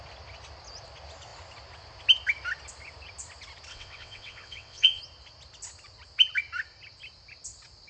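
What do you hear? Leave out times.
Songbirds calling at a caged decoy bird.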